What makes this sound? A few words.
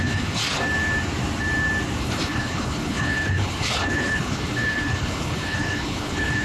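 truck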